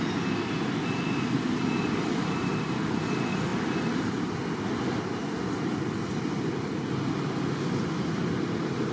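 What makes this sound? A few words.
ambient noise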